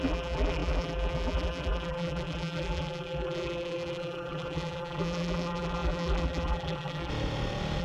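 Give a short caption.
Ducati 1299 Panigale's Superquadro V-twin heard from onboard while riding on track.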